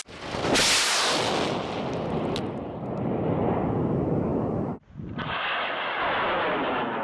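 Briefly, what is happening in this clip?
Cesaroni O3400 98 mm solid-fuel rocket motor firing at liftoff.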